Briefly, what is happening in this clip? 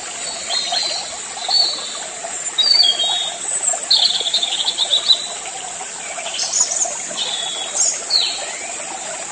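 Wild birds chirping in short, scattered calls and quick sweeping notes, some a few at a time, over a steady high insect drone.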